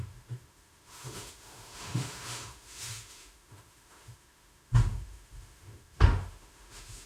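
A kitchen door being opened and shut: two solid thumps about a second apart a little past halfway, with rustling handling noise before and after.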